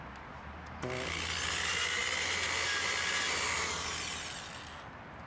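Corded electric drill run below full speed with a 400-grit sanding disc pressed against a clear-coated alloy car wheel: a steady motor hum under a rasping scrape, which starts about a second in and fades toward the end. The sanding is taking off the clear coat and tarnish, the first stage of the wheel restoration.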